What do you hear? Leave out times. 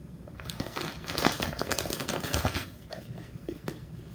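Plastic binder pocket pages and baseball cards being handled.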